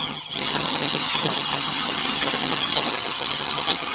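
Power drill motor running with a steady whine. The trigger is let off and pressed again about half a second in, and the drill spins down at the end.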